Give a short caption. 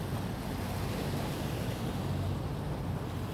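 A motorboat's engine running past on the river.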